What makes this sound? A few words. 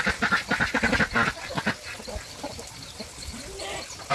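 duck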